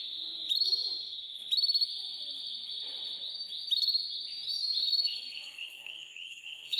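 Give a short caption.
Canary singing.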